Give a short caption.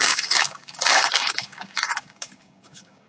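A foil trading-card pack wrapper being torn open and crinkled by hand.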